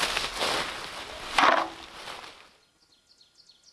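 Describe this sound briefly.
Small shovel scraping and crunching through dry leaf litter and soil in a run of quick strokes, scooping moose droppings into a metal bucket.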